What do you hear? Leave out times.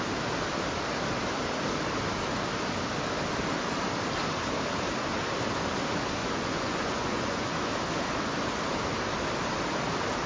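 River current rushing steadily over rocks and through a riffle, a constant even wash of water noise.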